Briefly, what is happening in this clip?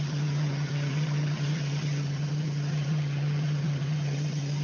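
Steady motor noise: a constant low hum under a thin high whine that drifts slightly in pitch.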